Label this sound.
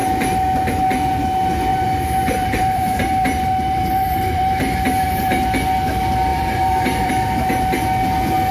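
level crossing alarm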